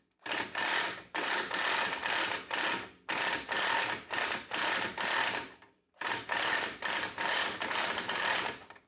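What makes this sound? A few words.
power tool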